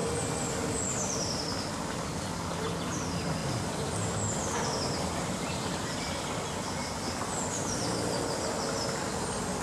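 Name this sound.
songbird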